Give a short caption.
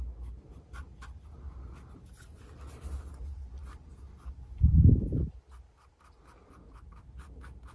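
Wooden toothpick stirring and scraping epoxy mixed with glitter on a pad of sticky notes: a faint, fast run of small scratches and ticks.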